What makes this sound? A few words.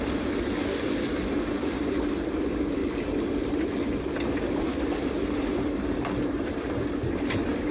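motor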